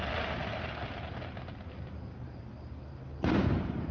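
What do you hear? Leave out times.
Aerial firework shells bursting.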